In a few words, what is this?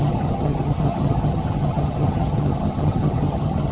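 car engine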